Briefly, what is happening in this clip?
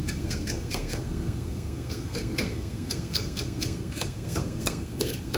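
A small serrated scoring rib scratching the edge of a soft clay slab pot.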